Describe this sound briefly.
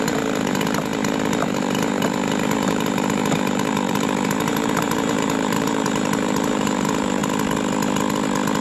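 Huztl MS660 clone two-stroke chainsaw idling steadily, unattended on the log.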